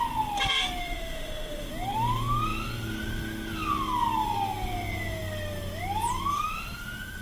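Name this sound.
siren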